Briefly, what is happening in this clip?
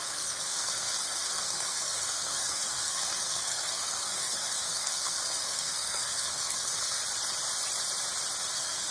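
Breaded chicken pieces deep-frying in a pan of hot oil: a steady sizzle and crackle.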